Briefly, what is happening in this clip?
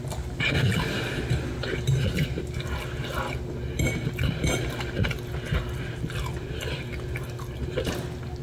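Close-up chewing of a mouthful of soft vegetable noodles.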